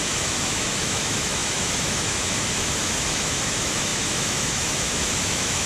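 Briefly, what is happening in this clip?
Cascada del Estrecho, a waterfall on the Arazas river: a loud, steady rush of falling water.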